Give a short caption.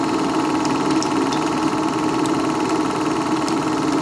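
Movie film projector running.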